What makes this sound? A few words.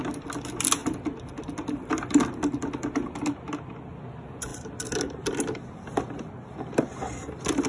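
crunchy fluff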